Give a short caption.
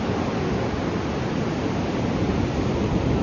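Ocean surf breaking and washing up a sandy beach: a steady rush of waves that swells and eases slowly.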